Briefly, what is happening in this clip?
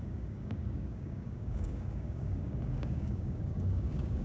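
Cabin noise inside a Boeing 787-10 airliner on final approach: a steady low rumble of engines and airflow.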